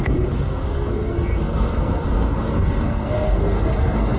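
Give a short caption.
R62A subway car running, heard from inside the car.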